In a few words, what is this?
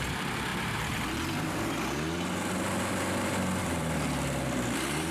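engine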